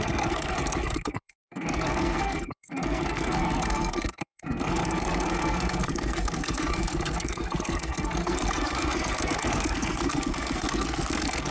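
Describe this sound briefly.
Electric sewing machine sewing a blanket stitch around appliqué edges.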